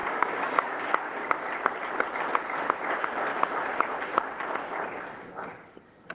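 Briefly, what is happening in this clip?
Audience applauding.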